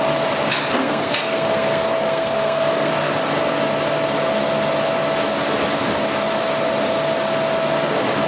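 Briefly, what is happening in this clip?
VC999 QS8 K8 automatic belt vacuum chamber packaging machine running.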